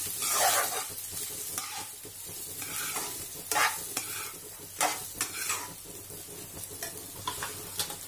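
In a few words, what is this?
frying rice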